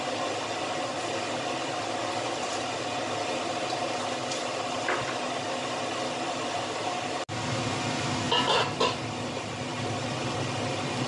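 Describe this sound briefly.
Chicken wings and sauce boiling in a wok, a steady bubbling hiss.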